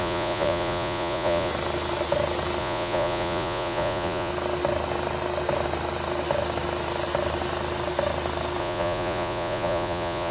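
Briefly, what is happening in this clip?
Horizontal milling machine running as its arbor-mounted cutter mills a metal block: a steady mechanical hum with one held tone.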